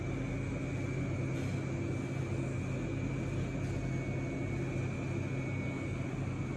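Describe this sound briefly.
Steady machine hum with a thin high whine.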